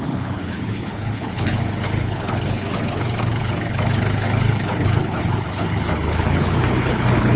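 Diesel tractor engine running steadily as it pulls a trolley loaded with mud, growing louder as the tractor comes closer.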